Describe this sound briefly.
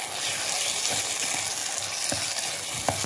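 Beef sizzling as it fries in butter and chili sauce in a pot, stirred with wooden chopsticks, with a few light clicks of the utensils against the pot.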